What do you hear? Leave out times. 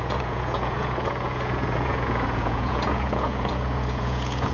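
Takeuchi TB235 mini excavator's diesel engine running hard.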